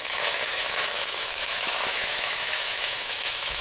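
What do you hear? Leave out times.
Whole langoustines sizzling in hot vegetable oil in a wok as they are laid in one after another.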